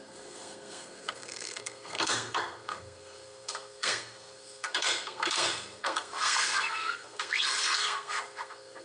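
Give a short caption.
Woodpeckers Saw Gauge, a dial indicator on a metal base, handled on a metal table-saw top and in its miter slot: scattered sharp clicks and knocks as it is set down and bumped.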